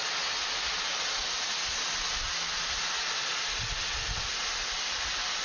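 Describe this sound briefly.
Water poured from a plastic bottle into a hot kazan of fried meat and vegetables, sizzling and hissing steadily as it hits the hot fat.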